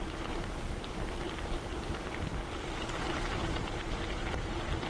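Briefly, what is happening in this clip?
Gravel bike tyres rolling and crunching over a gravel track, with wind buffeting the handlebar-mounted microphone.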